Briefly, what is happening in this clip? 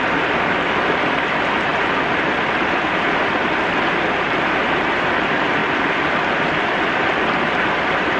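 River water spilling over a low weir and running through shallow rapids: a steady, unbroken rush.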